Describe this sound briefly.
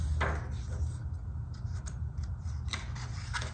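Pages of a large art book being turned by hand: paper swishing, crackling and rubbing as pages are lifted, turned and smoothed flat, at irregular moments. A steady low hum runs underneath.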